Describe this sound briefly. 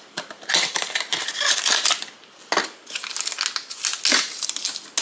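Plastic food bags being handled and crinkled, a dense rustling for most of the stretch.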